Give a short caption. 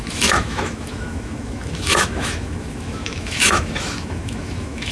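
Kitchen prep sounds.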